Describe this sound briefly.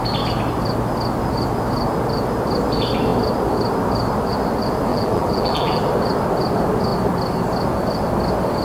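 Distant highway traffic as a steady rush.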